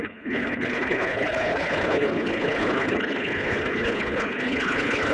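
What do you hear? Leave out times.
Lifted four-wheel-drive SUV's engine running at high revs, loud and steady, as it pushes through a mud pit.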